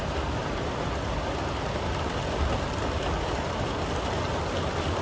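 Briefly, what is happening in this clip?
Steady rain: an even hiss with a low rumble underneath.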